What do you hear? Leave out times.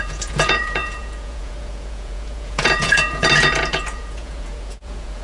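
Masked lovebird bathing in a shallow ceramic dish of water, in four bouts of splashing and wing-flapping; with each bout the dish clinks and rings.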